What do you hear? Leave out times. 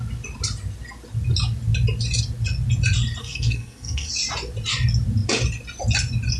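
Close-up eating sounds: chewing and small wet mouth clicks and smacks, with light clinks of a fork on a plate, over an uneven low rumble.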